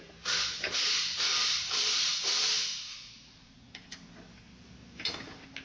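Hand tool working metal on the underside of a zero-turn mower deck: about five loud rasping strokes in quick succession, then a single sharp click a couple of seconds later.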